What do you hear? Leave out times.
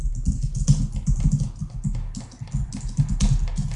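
Computer keyboard being typed on.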